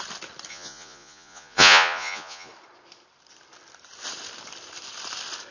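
A single loud gunshot about one and a half seconds in, with a short fading tail. Footsteps crunching through dry leaves and brush before it and again in the last seconds.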